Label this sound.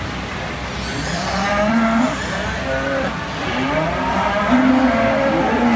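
cattle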